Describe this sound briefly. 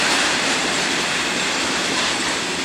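Train running past on the rails: a continuous, steady rush of wheel and track noise with a faint low hum underneath, lasting throughout.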